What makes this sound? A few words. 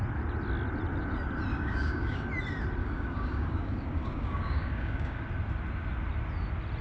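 ambient rumble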